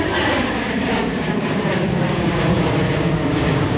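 Jet engines of a narrowbody twin-engine airliner climbing out overhead, a steady loud jet noise with no rise or fall.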